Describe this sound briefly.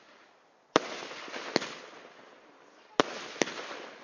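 Fireworks display.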